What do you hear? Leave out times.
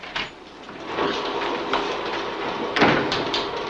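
A few light knocks.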